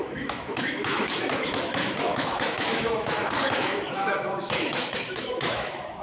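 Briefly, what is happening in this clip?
Boxing-gloved punches landing on focus mitts.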